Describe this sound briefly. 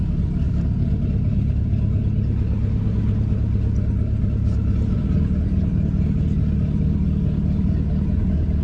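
Motorboat engine running steadily at low speed, an even low hum with no change in pitch.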